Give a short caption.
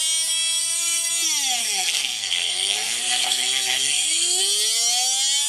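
Rodin coil sphere-spinner pulse motor whining as the metal ball spins in its copper ring: a high whine whose pitch climbs and falls again several times as the ball speeds up and slows, with a steady hiss over it.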